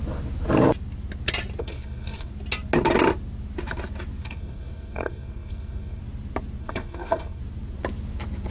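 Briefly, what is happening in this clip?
Semi truck's diesel engine accelerating.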